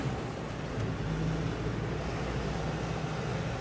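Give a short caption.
Car engine running low and tyres hissing on a soaked road, heard from inside the car.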